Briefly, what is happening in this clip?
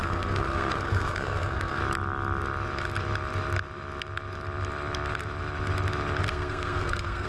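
Motorcycle engine running steadily at highway cruising speed, its pitch drifting only slightly with no hard revving. Wind buffets the microphone, and there is a steady hiss of spray from the wet road.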